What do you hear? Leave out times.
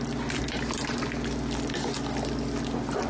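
A pan of steaming vegetable soup being stirred with a utensil: liquid sloshing and dripping, with scattered light clicks of the utensil against the pan, over a steady low hum.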